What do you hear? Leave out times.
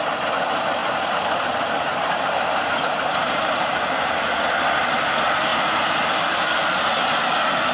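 Maxxi Bimo rice combine harvester running as it cuts through standing rice.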